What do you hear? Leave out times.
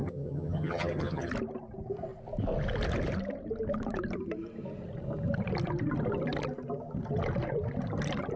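Scuba regulator breathing heard underwater.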